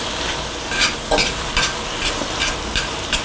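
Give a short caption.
Fresh spinach sizzling as it wilts in a hot stainless steel skillet, stirred and turned with metal tongs. Irregular sharp clicks of the tongs against the pan sound over a steady hiss.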